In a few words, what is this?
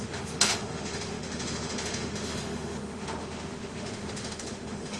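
machinery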